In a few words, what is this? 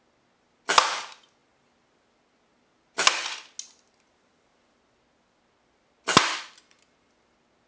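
air rifle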